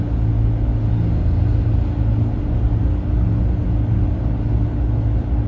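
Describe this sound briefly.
Steady low rumble with a constant faint hum, unchanging throughout.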